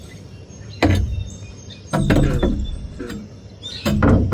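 Scattered metal knocks and clanks from hand work on a pickup's exhaust pipe, with a cluster of louder sharp knocks just after four seconds.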